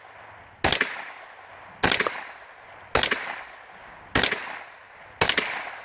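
Marlin Model 60 .22 LR semi-automatic rifle firing seven shots at about one a second, each a sharp crack with a short echo. The action cycles on every shot, freshly sprayed full of WD-40 after it ran sluggish from dirt.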